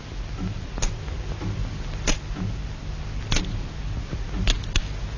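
Sharp ticks at a slow, even pace of about one every second and a quarter, the last one doubled, over a low hum.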